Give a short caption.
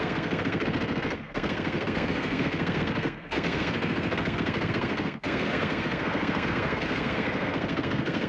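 Battle gunfire: long, nearly continuous bursts of machine-gun and rifle fire.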